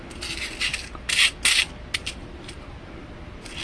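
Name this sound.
jewelry findings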